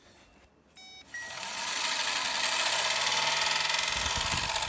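A power probe beeps briefly about a second in, then the Chevy Impala's electric radiator fan motor, fed power directly from the probe, spins up with a whir and rush of air that grows louder over about two seconds and then runs steadily: the fan motor itself works.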